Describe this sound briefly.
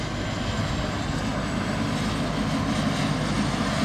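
Airbus H135 helicopter's twin Pratt & Whitney PW206B3 turboshaft engines and rotor running on the ground before take-off.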